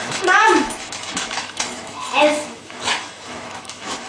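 A dog whining in three short high-pitched cries. The first, about half a second in, is the loudest and falls in pitch.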